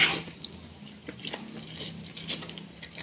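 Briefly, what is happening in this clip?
Close-up eating sounds: instant noodles being slurped and chewed, with a fork clinking and scraping on the plate in irregular short bursts.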